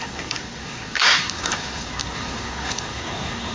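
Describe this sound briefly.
Screwdriver working the bottom-cover screws of a Lenovo ThinkPad E15 Gen 2: scattered small, sharp clicks of the metal tip on the screws and the plastic panel, in several short clusters.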